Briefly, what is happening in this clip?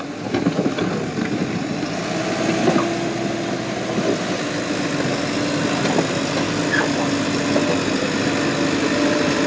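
JCB 3DX backhoe loader's diesel engine running under load as its front bucket pushes wet mud.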